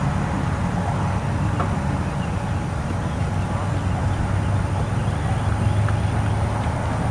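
Steady low hum and hiss of a large indoor arena, with faint hoofbeats of a horse trotting on soft arena footing.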